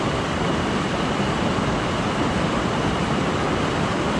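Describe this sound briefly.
Mountain stream water rushing steadily, with a thin, steady high tone above it.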